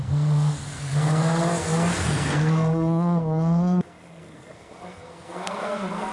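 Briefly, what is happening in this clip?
BMW E36 rally car engine revving hard at speed, the pitch climbing and dropping again and again through gear changes and lifts, with a hiss of tyres and loose gravel. The sound jumps abruptly several times where different passes are cut together.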